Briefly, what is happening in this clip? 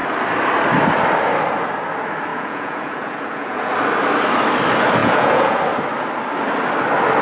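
Road traffic passing on a wet road, the tyre noise swelling and fading in about five waves as vehicles go by one after another.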